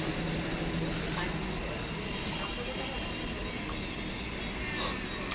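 A steady, high-pitched insect trill, pulsing rapidly and evenly, with a few faint clicks near the end.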